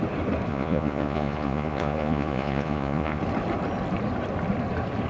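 Steady wind buffeting the microphone outdoors, a dense rumbling noise with no clear engine note, with a few faint ticks.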